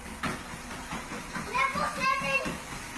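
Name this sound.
treadmill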